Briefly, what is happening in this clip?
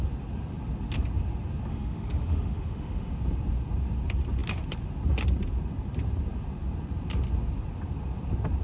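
A vehicle driving with a steady low road-and-engine rumble, and sharp ticks scattered irregularly throughout.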